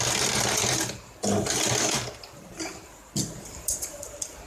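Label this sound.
sewing machine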